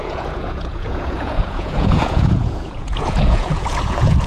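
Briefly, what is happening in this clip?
Water splashing and sloshing around a small boat, with gusts of wind rumbling on the microphone in uneven surges.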